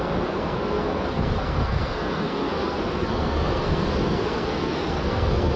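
Wind blowing over the microphone: a steady rushing noise with uneven low rumbling gusts.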